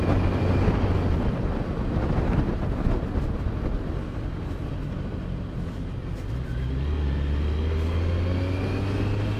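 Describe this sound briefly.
Kawasaki Z900's inline-four engine running at steady cruising speed under wind rush.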